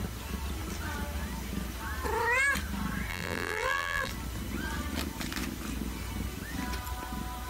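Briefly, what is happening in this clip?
Three-week-old Ragdoll kittens mewing.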